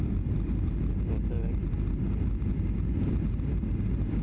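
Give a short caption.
Steady, deep rumble of engine and airflow noise inside the cabin of a Boeing 757-200 descending on final approach.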